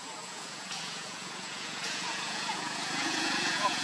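A baby macaque's faint, wavering cries over the low running of a passing vehicle, which grows louder in the second half.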